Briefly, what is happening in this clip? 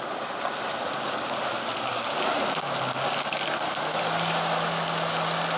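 Jet ski engine pulling away and speeding up.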